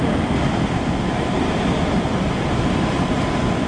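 Steady low rumble of fire trucks' diesel engines running at the scene.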